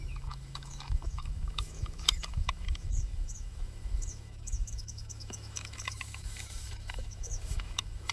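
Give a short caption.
Fishing rod and reel being handled: scattered sharp clicks and knocks.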